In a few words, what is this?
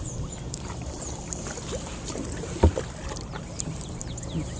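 goose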